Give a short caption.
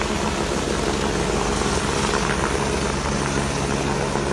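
Helicopter hovering low overhead: a steady, unbroken rotor and turbine noise with a constant low hum.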